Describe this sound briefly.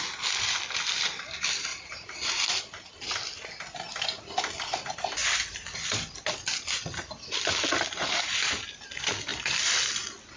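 Dry bamboo leaves crunching and rustling under bare feet and being pushed aside by hand, an irregular crackling with many short sharp crackles.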